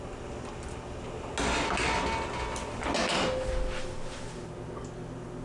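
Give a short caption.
Kitchen handling sounds: a metal ladle knocking and scraping in a metal saucepan of soup.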